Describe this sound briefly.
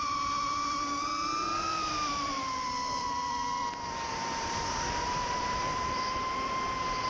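Brushless motors and HQ 5x4x4 propellers of a Vortex 250 Pro racing quadcopter, running on a 4S battery, whining steadily in flight, heard from the onboard GoPro with a rush of wind and prop wash.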